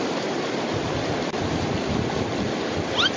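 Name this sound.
river rapids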